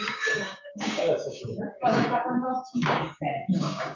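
Indistinct talking by several people in a room, with light handling of kitchen utensils.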